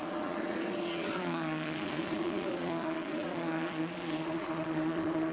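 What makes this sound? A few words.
race car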